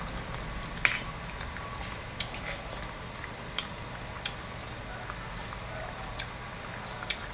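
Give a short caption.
An Aspin dog chewing and biting small pieces of pandesal bread, fairly faint, with a few sharp clicks now and then.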